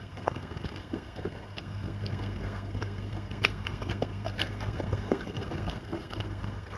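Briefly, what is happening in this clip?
Close-miked mukbang eating: a person chewing and biting rice, spicy fish and raw vegetables, with wet mouth clicks and smacks.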